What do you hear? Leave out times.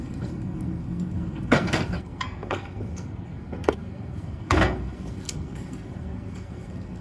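Stainless-steel pot lids clinking and knocking as they are lifted off and set back on rice pots on a multi-burner range: about five sharp metal clinks.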